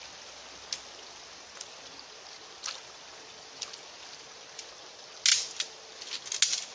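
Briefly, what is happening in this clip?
Steady rush of a small forest river, broken by a few sharp cracks and snaps as a wet overhanging branch is gripped, pulled down and shaken.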